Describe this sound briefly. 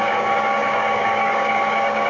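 CNC lathe spindle turning a steel round bar at about 1000 RPM, a steady machine whine of several constant tones.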